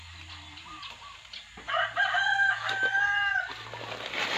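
A rooster crows once, a long call of about two seconds starting about two seconds in. Near the end comes rustling and scraping as hands dig into the soil in a woven cement sack.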